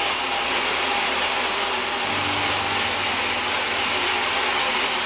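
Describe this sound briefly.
Large vertical band saw running in a timber mill, its blade cutting through a plank with a steady sawing hiss over the machine's hum.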